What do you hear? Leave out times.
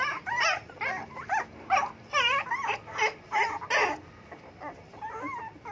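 Very young puppies whimpering.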